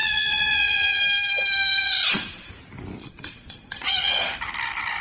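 Kitten meowing: a long meow that slides slightly down in pitch and stops about two seconds in, then a second long meow starting near the end.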